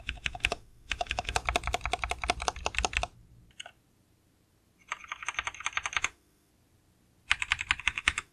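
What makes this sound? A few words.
keyboard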